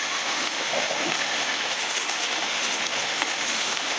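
Beef and spinach stew sizzling in a pot on high heat, a steady hiss full of fine crackles.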